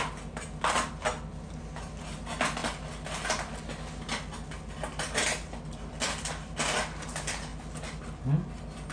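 Cleaver cutting and chopping through the crisp, crackling skin of a whole roast suckling pig (lechon), with the blade knocking against it in about a dozen irregular sharp crunches.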